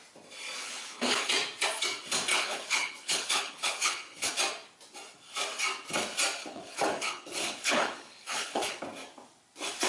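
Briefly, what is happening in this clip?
Wood River No. 7 jointer plane taking repeated strokes along the edge of a wooden board, each pass a short scraping hiss of the blade cutting a shaving.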